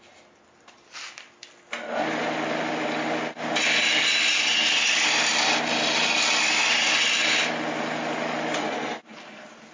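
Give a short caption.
Sandpaper held against a wood blank spinning on a lathe.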